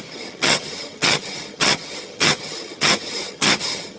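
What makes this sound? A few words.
breathing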